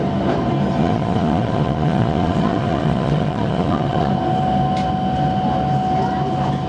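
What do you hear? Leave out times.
Electric train heard from inside its rear cab as it rolls over pointwork: a steady rumble of wheels on rail with a few clicks and a faint steady whine.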